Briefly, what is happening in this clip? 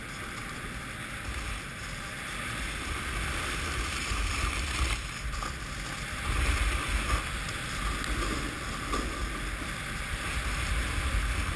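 Snowboard sliding and carving over snow, a steady hiss, with wind buffeting the microphone.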